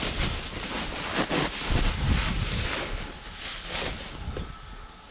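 Dry grass and reed bundles rustling and crackling as hands push and tie them onto a camouflage duck blind. Wind buffets the microphone throughout, with the strongest rumble about one and a half seconds in.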